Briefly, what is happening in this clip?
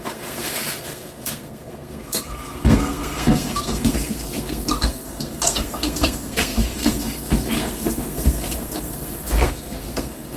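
Kitchen tap water running into a sink while small glass and plastic parts are rinsed, with irregular clinks and knocks of glass and dishware against the sink.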